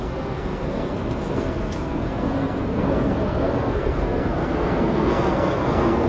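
Loud, steady rumble of a passing vehicle, growing slowly louder.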